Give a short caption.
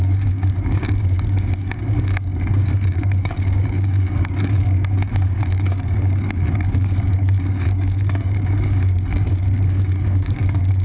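Steady wind rush and road rumble picked up by a GoPro Hero 2 mounted on a moving bicycle's seat post, with a constant low hum under it.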